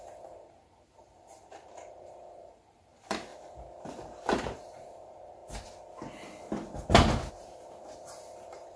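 Cardboard toy boxes being handled on a wooden table: a few scattered knocks and rustles as a small box is set down and another is pulled out of a cardboard carton, the loudest knock about seven seconds in, over a faint steady hum.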